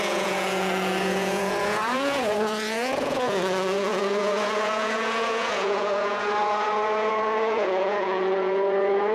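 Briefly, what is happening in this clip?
Hyundai i20 Coupe WRC rally car's 1.6-litre turbocharged four-cylinder engine at high revs.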